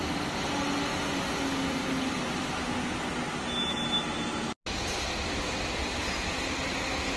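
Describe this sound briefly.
Electric trams running into an underground station: wheel rumble and a low motor whine that grow steadily louder as a tram approaches and pulls in, echoing off the station walls.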